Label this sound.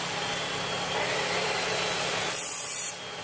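welding arc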